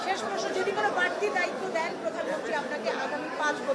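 Several people talking at once: overlapping chatter of a crowd pressed close around the microphone.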